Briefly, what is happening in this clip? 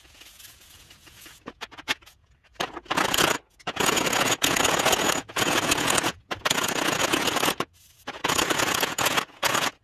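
Body hammer striking a steel truck door panel on a dolly held behind it, in quick runs of rapid blows with short pauses.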